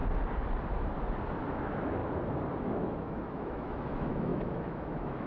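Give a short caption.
Airbus A220 airliner's Pratt & Whitney geared turbofan engines at takeoff thrust as the jet lifts off and climbs out, a loud, continuous rumble.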